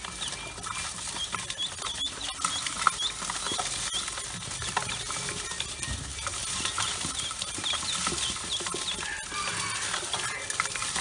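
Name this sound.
duckling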